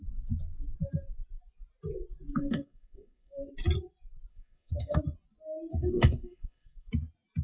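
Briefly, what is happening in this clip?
Computer keyboard being typed on: irregular, uneven clicks of single keystrokes as an email address is entered.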